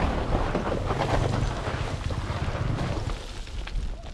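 Dirt bike engine running at low revs, weakening toward the end, with wind buffeting the microphone and scattered knocks and crunches of loose rock and gravel.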